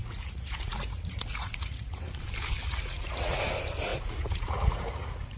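Water gushing from the outlet of a lay-flat plastic irrigation pipe and splashing onto wet, muddy ground, fed by a small diesel pump set whose engine keeps up a steady low rumble underneath. The splashing swells in the middle, and a short sharp sound stands out near the end.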